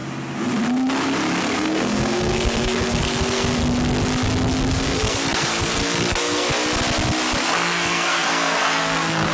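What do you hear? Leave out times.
Twin-turbo 632 cubic-inch big-block Chevy V8 in a Chevelle idling steadily on a chassis dyno.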